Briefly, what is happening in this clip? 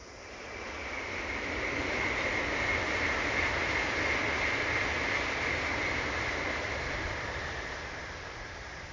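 Tokaido Shinkansen high-speed train passing at speed.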